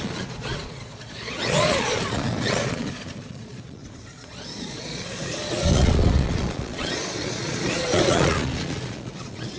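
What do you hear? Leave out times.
Traxxas X-Maxx 8S electric RC monster truck driving hard on dry grass: the brushless motor and geared drivetrain whine up and down in pitch with each burst of throttle. The tyres scrabble at the dirt, and there are a few short low rumbles.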